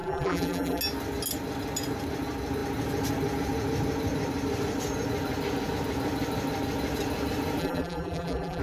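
An engine running steadily nearby, a continuous hum. A few sharp metallic clinks ring out in the first two seconds.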